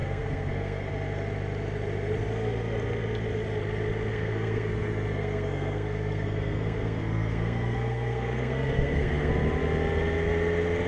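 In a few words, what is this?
motorcycle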